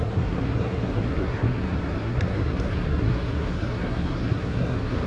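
Steady wind and water noise on open water from a fishing boat, over a low, even hum.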